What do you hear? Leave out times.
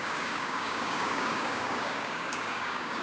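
Steady road traffic noise along a city street, with cars driving past.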